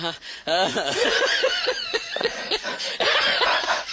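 People laughing, with a run of short, evenly spaced laughs in the middle, among bits of voice.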